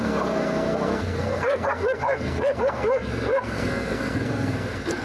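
A dog barking in a quick run of about seven sharp barks starting about one and a half seconds in, over the steady low running of a Yamaha Ténéré 700's parallel-twin engine at slow riding speed.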